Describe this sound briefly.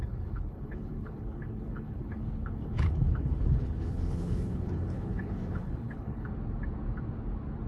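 Cabin sound of a 2023 Hyundai Tucson N Line's 2.5-litre naturally aspirated four-cylinder in sport mode under light throttle: a steady low engine and road rumble.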